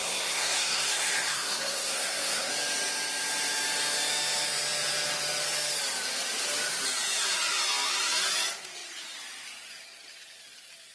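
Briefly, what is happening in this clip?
Angle grinder grinding into the rusted steel of a van's wheel arch.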